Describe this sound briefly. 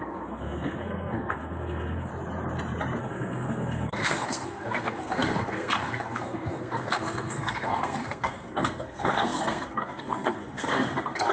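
Concrete mixer-pump machinery running with a low steady hum and scattered knocks.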